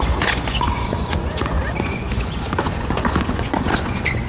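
Tennis doubles rally on a hard court: irregular sharp pops of rackets striking the ball and the ball bouncing, mixed with the players' quick footsteps and a couple of short shoe squeaks.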